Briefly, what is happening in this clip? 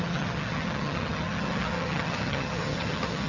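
Road traffic.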